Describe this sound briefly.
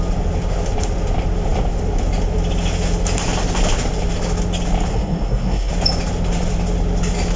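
Inside a moving KMB bus.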